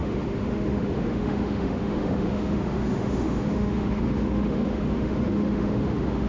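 Miami Metromover people-mover car running along its guideway, heard from inside the car: a steady rolling drone with a constant low hum.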